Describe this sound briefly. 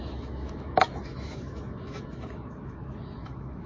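Small clicks and scrapes from a plastic bottle and a metal padlock being handled, over a steady low background rumble.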